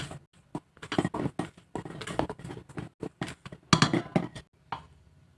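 Spatula stirring dry flour, cocoa and icing sugar in a stainless steel bowl: irregular scrapes and knocks against the metal, dying away about a second before the end.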